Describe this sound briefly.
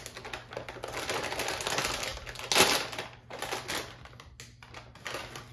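Crinkly plastic snack bag of shrimp chips being opened and handled: a dense run of fine crackling.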